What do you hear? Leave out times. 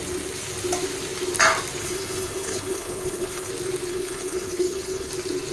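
Mahua fruit and small dried fish frying in a metal kadhai: a steady sizzle over a steady low hum.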